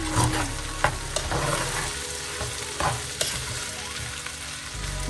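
A metal spoon stirring and scraping fried rice in a metal pot, with several sharp scrapes and knocks against the pot, while the rice sizzles as it fries.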